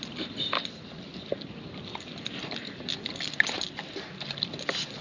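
A Nova Scotia duck tolling retriever eating chunks of rare steak from a plastic slow-feeder bowl: wet chewing and licking with scattered small clicks against the bowl.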